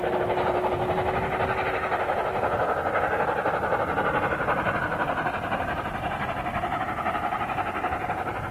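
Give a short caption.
Steam locomotive hauling a passenger train past, its exhaust and the rumble of the coaches' wheels on the track, growing fainter as the train draws away.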